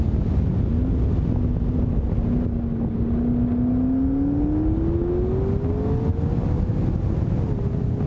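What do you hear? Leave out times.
Heavy wind rushing over a car-mounted GoPro at track speed, with the McLaren 12C's twin-turbo V8 heard faintly underneath.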